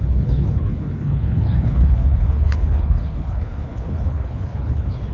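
A small songbird gives short, falling chirps about once a second over a steady low rumble, with one sharp click about halfway through.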